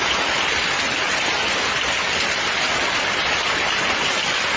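Hailstones pelting a swimming pool and lawn: a dense, steady clatter and splash of countless small impacts on water and grass.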